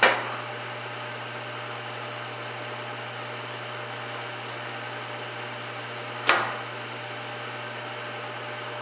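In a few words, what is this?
lathe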